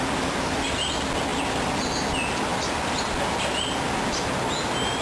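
Short, high bird chirps repeating every second or so over a steady background of noise.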